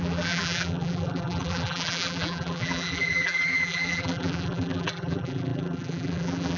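A Hyundai backhoe loader's diesel engine idling steadily while steel shovels scrape debris off concrete. A brief high squeal comes midway, followed by a sharp click.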